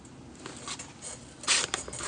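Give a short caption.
Leather lace being drawn through the lacing holes of a Mizuno baseball glove during relacing: irregular swishes, rubs and scrapes of lace against leather.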